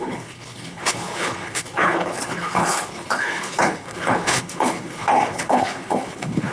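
A small metal pot clanking and scraping against a metal bucket as wet cement slurry is scooped out and poured, a string of sharp clanks with a short ring.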